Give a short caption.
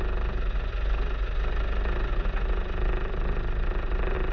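Off-road vehicle's engine running at low speed as it crawls along a rutted, muddy lane, with a strong low rumble and a few sharp knocks.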